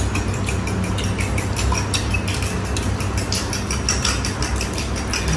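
Metal spoon and fork clinking and scraping on a plate while fried rice is scooped up, a run of small light clicks.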